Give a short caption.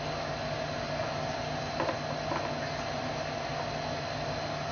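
Steady machine hum and whir, unchanging throughout.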